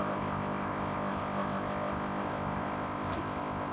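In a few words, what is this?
ambient noise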